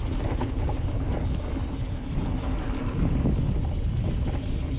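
Wind buffeting a mountain biker's camera microphone during a downhill trail run, a steady rumble mixed with scattered small knocks and rattles from the bike going over rough ground.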